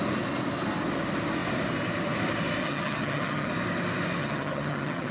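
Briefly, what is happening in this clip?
Peterbilt 389 semi truck's diesel engine running as it pulls a loaded flatbed trailer past, with tyre and road noise.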